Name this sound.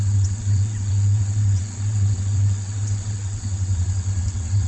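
crickets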